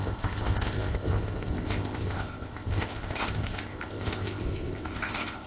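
Caged lovebirds chirping in short, scattered calls, among light clicks and rustling, over a low rumble.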